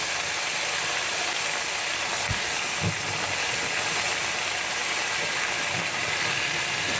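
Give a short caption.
Ginger and soybean sauce sizzling steadily in a wok while a wooden spatula stirs it.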